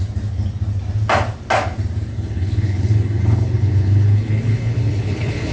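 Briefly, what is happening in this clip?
Steady low rumble from the stove under a lidded wok of tom kha gai heating toward the boil.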